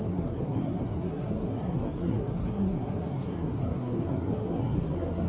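Steady low road and tyre noise inside the cabin of a 2024 Tesla Model 3 Performance, an electric car, cruising at about 50 mph.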